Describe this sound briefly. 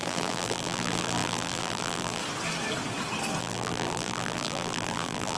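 Heavy rain falling steadily.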